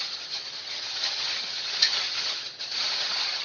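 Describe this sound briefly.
Thin polyethylene bag crinkling and rustling as hands slip bagged meat into it, press it down and twist and tie the bag shut.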